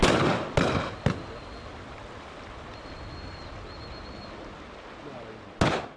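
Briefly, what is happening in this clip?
Shotguns firing at driven partridges from several guns.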